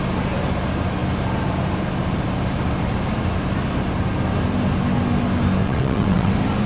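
Double-decker bus engine idling with a steady low hum.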